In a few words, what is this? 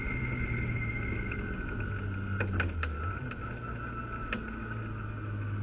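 rally car engine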